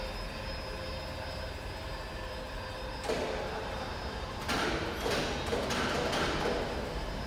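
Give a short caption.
Slitter rewinder running as it slits and rewinds hot stamping foil: a steady machine hum with a thin high whine.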